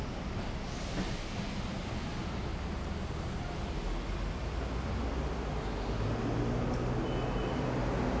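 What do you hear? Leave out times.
Downtown street traffic: a steady rumble of car engines and tyres.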